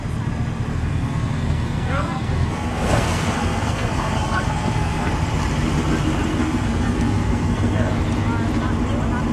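A vintage Cadillac convertible's engine running steadily at low speed as the car rolls slowly past, with people talking in the background.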